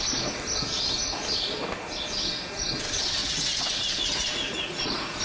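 Small birds chirping: a continuous run of short, high chirps that grows busier from about two and a half seconds in.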